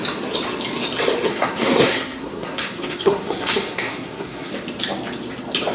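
Someone eating spicy noodles: wet slurping of noodles and light clinks of a utensil against the bowl, with a longer, louder rush of noise near the end.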